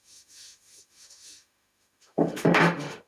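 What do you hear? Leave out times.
A marker-covered whiteboard being wiped clean with a duster.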